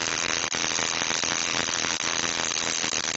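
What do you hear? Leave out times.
Hammer striking a thin fine-silver cup on a metal stake during raising, sped up so the blows run together into a steady, dense metallic clatter.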